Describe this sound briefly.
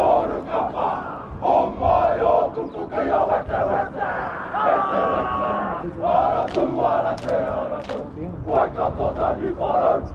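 A rugby team performing a haka: many young men's voices shouting and chanting in unison, with sharp slaps and stamps.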